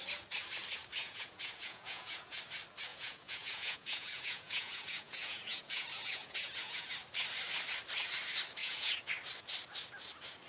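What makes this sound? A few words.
bird chick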